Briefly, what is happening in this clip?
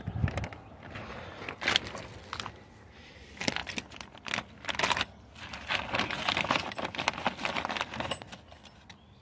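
Small metal brake parts clinking and a plastic parts bag crinkling as new parking-brake springs are handled.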